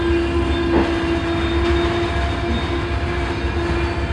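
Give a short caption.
Amtrak passenger train, with a private railroad car at the rear, rolling out of the station.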